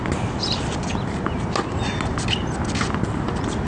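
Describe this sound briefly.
Tennis ball struck by a racket.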